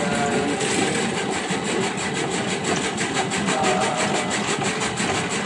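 Electric chaff cutter, a fodder-chopping machine with a flywheel and blades, running steadily with a rapid, even clatter.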